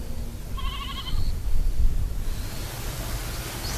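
A sheep bleats once about a second in, a short quavering call, over low background noise.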